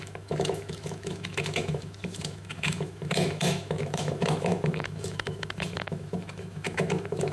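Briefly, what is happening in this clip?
Grey squirrel gnawing a pine cone, stripping off its scales: a fast, irregular run of crunching clicks that keeps going, with short pauses between bouts.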